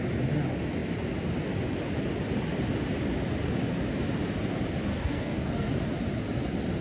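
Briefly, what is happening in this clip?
Ocean surf breaking and washing up a sandy beach, a steady rushing sound, with wind buffeting the microphone.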